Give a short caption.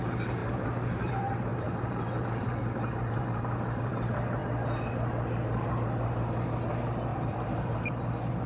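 Diesel engine of a Komatsu D20P bulldozer running steadily at work.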